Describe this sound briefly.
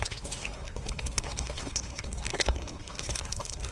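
Close-miked eating sounds: chewing and lip smacking on fish biryani rice and fried fish, heard as a dense run of small clicks.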